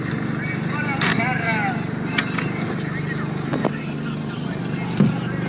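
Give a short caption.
Car engine idling, a steady low hum heard from inside the cabin.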